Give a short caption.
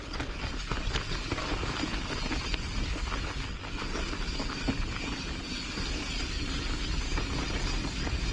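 Canyon Strive enduro mountain bike descending a dirt trail: the tyres roll and crunch over dirt and rock, and the bike rattles, giving a steady rumbling noise with scattered small clicks.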